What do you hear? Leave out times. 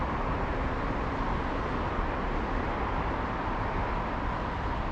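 Steady outdoor city ambience: a constant even hiss of distant road traffic.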